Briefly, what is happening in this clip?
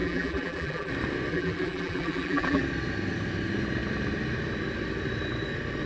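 Ducati sport motorcycle running along in traffic at steady speed, heard from on the bike, its engine note drifting slightly up and down with the throttle over continuous road rumble.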